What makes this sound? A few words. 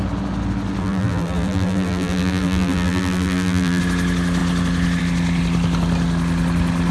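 gyroplane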